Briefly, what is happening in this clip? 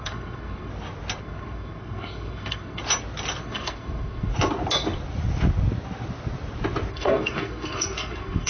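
Small metal clicks and clinks of weight-distribution hitch hardware being handled: a washer and nut fitted by hand onto the threaded chain end that pokes through the hitch bracket.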